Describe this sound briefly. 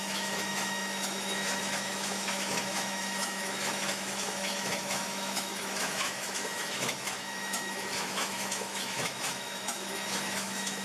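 Horizon VAC-100 suction-feed collator tower and SPF-20 stitcher-folder bookletmaker running: a steady motor and air-blower hum under rapid mechanical clicking and clatter of sheets feeding and booklets being stitched and folded.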